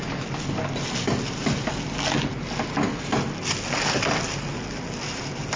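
Scattered light knocks and taps of hands handling opened durian husks and plastic food containers, about eight short sharp sounds spread over several seconds.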